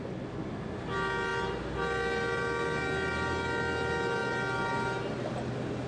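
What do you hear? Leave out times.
Titan Trackmobile's air horn sounding the grade-crossing signal: long, long, short, long.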